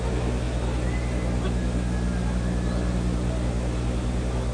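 Steady low electrical hum, like mains hum on an old recording, with a few faint, brief high tones over it.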